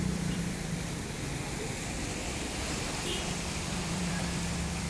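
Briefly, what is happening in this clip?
Motor scooters and a car driving through a flooded street: their engines run while water splashes and washes around the wheels, a steady mix of engine noise and rushing water.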